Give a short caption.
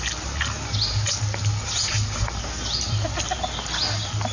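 Bird calling.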